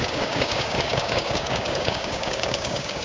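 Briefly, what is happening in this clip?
Lego 12V model train running on its track, heard from right on the train: a continuous rapid clatter of plastic wheels over the track with the motor running underneath.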